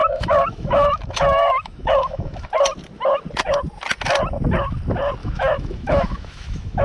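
Rabbit hound giving tongue in quick repeated barks, two or three a second, as it runs a rabbit's track after striking the scent. The barks thin out near the end.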